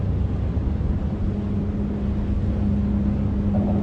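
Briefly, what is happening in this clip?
Low, steady rumble of engine noise.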